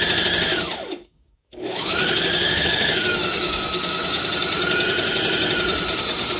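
Brother ST371HD heavy-duty sewing machine stitching through thin t-shirt fabric at speed. Its motor whine rises as it gets up to speed, then slows and stops about a second in. After a short break it speeds up again and runs steadily to the end, with a fast, even needle rhythm, sounding really smooth and without stutter.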